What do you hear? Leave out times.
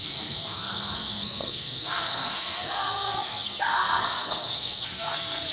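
Steady, high-pitched chorus of tropical forest insects: a continuous shrill drone that does not let up.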